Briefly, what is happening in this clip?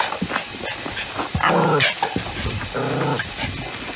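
A Kleinspitz growling in several short bouts, a jealous, possessive warning.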